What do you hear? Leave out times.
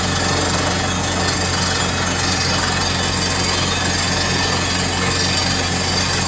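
Truck-mounted borehole drilling rig running while it drills: a steady engine drone with a fast, even hammering and hiss from the drill working in the hole.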